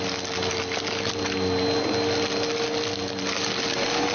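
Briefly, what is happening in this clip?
Shark handheld vacuum running with a steady motor whine while sucking debris out of a shag rug: a dense, continuous crackling and rattling as the particles are pulled through the nozzle.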